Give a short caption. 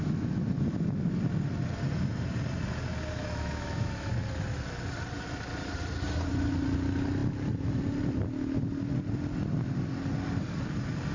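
BMW GS motorcycle engine running under way, its pitch rising and falling several times with the throttle, over a steady rush of wind and road noise.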